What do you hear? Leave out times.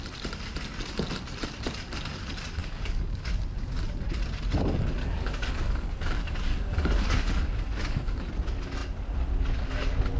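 Bicycle rolling over brick paving: a steady rumble from the tyres with many small rattles and clicks from the bike.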